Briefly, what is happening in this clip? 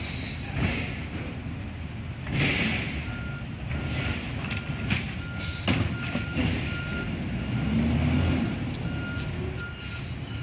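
Garbage truck backing up.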